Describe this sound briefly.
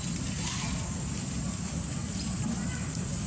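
Outdoor ambience.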